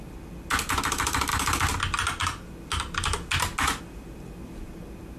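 Typing on a computer keyboard. A quick run of keystrokes starts about half a second in, followed by a few separate keystrokes that stop about three and a half seconds in.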